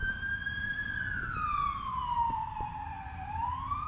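Police car siren wailing in a slow rise and fall: the pitch peaks about a second in, slides down for a couple of seconds, then climbs again near the end. A low rumble of road traffic runs under it.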